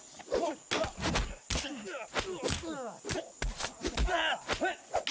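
A rapid run of sharp hits and knocks from a staged weapon fight, with short grunts and yells from the fighters between the blows.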